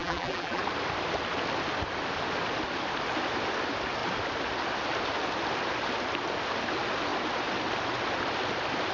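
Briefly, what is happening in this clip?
Shallow rocky river rushing steadily over stones, a constant even water noise.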